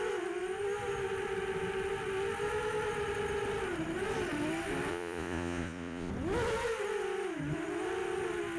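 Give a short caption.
Brushless motors and 6040 propellers of a 250-class FPV racing quadcopter (SunnySky 2204 2200kV motors), heard from on board, whining steadily with the pitch rising and falling as the throttle changes.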